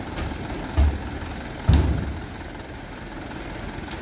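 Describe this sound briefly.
A light diesel truck idles steadily while heavy oil palm fruit bunches are thrown up into its cargo bed.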